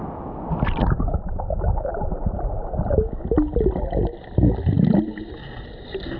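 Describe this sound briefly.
Water gurgling and sloshing close to the microphone, with scattered knocks and bumps throughout.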